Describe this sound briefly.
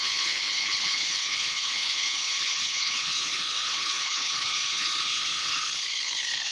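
Homemade bandsaw built from a DeWalt circular saw: its universal motor, run at reduced voltage from a transformer, whines steadily as the narrow blade saws through a thick spruce beam.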